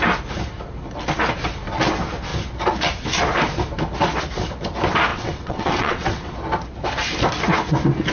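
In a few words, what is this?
book pages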